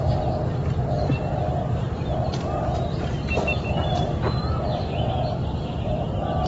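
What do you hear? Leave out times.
Birds calling in the open.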